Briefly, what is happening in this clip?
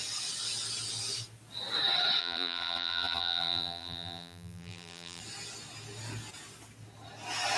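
A person breathing slowly and deeply while holding a resting yoga pose: a soft breath.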